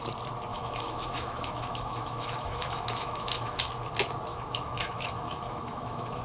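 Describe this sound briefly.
Young Siamese cat eating wet food from a paper plate: irregular wet smacking and chewing clicks.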